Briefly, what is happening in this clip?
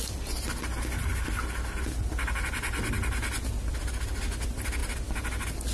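Paper blending stump (tortillon) rubbing and blending graphite on a paper drawing tile: faint, scratchy strokes repeated at an uneven pace.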